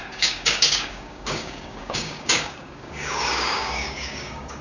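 Wet hands working clay on a spinning potter's wheel: a run of sharp wet clicks and slaps in the first two and a half seconds, then a longer wet swish about three seconds in.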